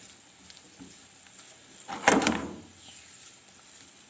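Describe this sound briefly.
Diced carrot, capsicum and sweetcorn frying quietly in oil in a non-stick pan while being stirred with a spatula: a low sizzle with light scraping ticks.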